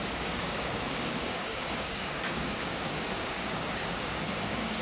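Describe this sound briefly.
Steady rain pouring down, with a few single drops ticking sharply close to the microphone.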